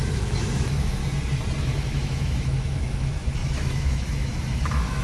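Car driving, heard from inside the cabin: a steady low rumble of engine and road noise. A brief higher tone comes near the end.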